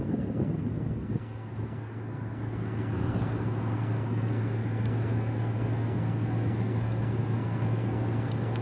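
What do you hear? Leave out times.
Inside a car's cabin at highway speed.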